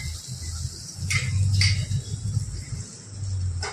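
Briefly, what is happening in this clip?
Vegetable masala sizzling faintly in a steel kadhai as shredded leftover roti is tipped in, with a few sharp clinks of a steel plate knocking against the pan.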